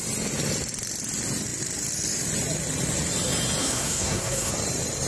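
Small motorcycle engines running at low speed, over the steady hiss of heavy rain.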